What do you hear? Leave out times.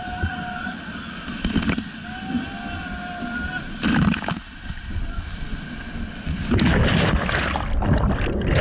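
Whitewater rapids rushing around an inflatable raft, with waves breaking over the boat and water crashing onto the camera in several loud surges.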